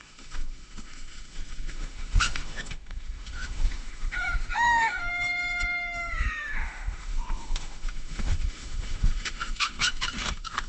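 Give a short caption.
Domestic fowl calling: a few short calls.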